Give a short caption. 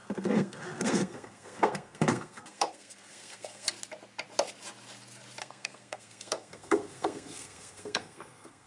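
Hand work on the brake lines under a Mercedes-Benz 180 Ponton: metal clicking, tapping and scraping from tools on the pipes and fittings. It comes in irregular bursts.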